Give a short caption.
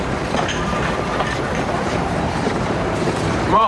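Busy city street background.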